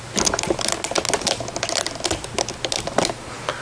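A quick run of light clicks and taps, about a dozen, from handling metal folding knives and the camera at a table.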